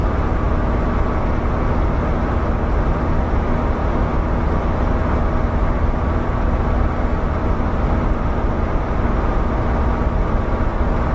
Sound effects > Objects / House appliances
Air Conditioner 01
I placed a Zoom H4N multitrack recorder on top of an air conditioner while in operation. The sounds captured in this recording are of when the AC unit is on, set to "Max".
air, compressor, machinery, moving, operating